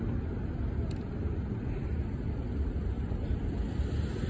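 Steady low rumble of city street traffic, cars passing on the road.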